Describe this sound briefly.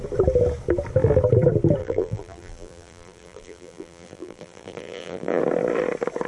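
Underwater noise picked up by a submerged camera.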